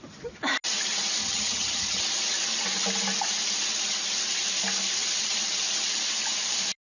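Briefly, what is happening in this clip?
A few soft knocks as a cat paws at a cardboard box.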